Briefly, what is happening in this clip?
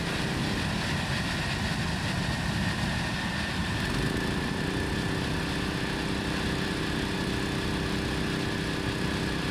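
Homebuilt gas turbine jet engine running at about idle: a loud, steady roar with a whine that rises slightly and eases back.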